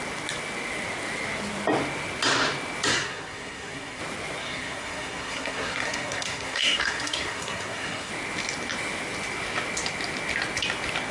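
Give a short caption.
Eggs cracked into a pot of churro choux dough.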